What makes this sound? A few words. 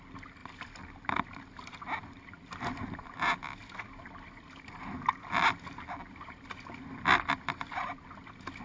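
paddling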